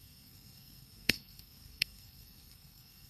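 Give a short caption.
Four separate sharp clicks from a Swiss army knife being handled as a tool is pried out of it.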